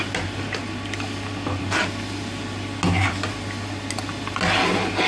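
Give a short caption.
Metal ladle stirring a thick meat curry in a non-stick pot, scraping and knocking against the pot at irregular moments over a steady low hum.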